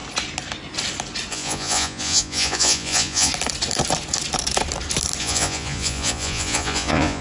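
Foil trading-card booster pack wrapper crinkling and crackling as it is handled and cut open with scissors, with a sharp crackle near the end.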